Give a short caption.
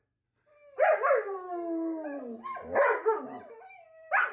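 A young German Shepherd howling over and over, each howl starting sharply and sliding down in pitch.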